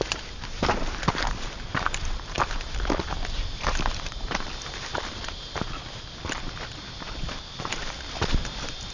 Soundscapes > Nature
Footsteps walking bush-walk hike summer australia